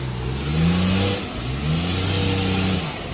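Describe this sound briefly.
Off-road 4x4's engine revving up and down over and over.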